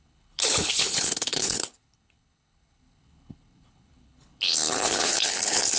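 Rubber novelty balloon being squeezed so its contents spurt out through the narrow neck with a sputtering, fart-like flutter. There are two bursts: a short one about half a second in and a longer one from about four and a half seconds in that trails off in a few sputters.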